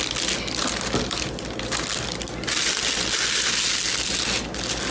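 Plastic packaging crinkling and rustling as it is handled, loudest for a couple of seconds past the middle.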